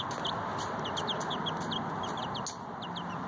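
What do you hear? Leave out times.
Chicks peeping continually in short high chirps while the mother hen clucks softly among them.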